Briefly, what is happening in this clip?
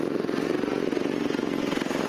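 Go-kart engines running around the circuit.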